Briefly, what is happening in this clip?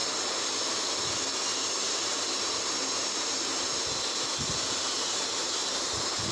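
A steady rushing hiss, with scattered soft low thumps of hands pressing and creasing a sheet of paper against a hard floor.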